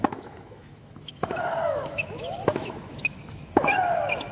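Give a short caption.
Tennis rally on a hard court.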